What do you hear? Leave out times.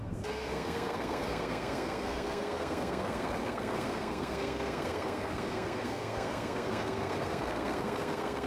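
Motorcycle riding at highway speed: a constant rush of wind and road noise with a steady engine drone underneath.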